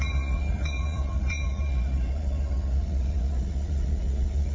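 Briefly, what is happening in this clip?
Diesel freight locomotives passing close by: an EMD SD75I.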